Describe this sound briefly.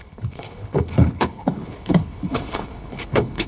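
A loose, irregular series of about a dozen short knocks and clicks.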